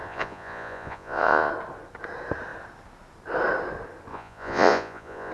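A hiker breathing hard from climbing steep stone steps: three deep breaths about a second or two apart. Faint taps of a trekking pole tip on rock fall between them.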